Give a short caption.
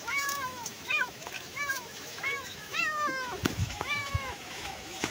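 A domestic cat mewing faintly.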